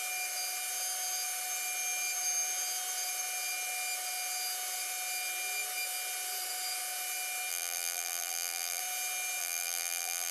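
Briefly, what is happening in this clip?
CNC router spindle running at speed as its bit engraves grooves in a wooden panel: a steady whine of several high tones over the hiss of the cut.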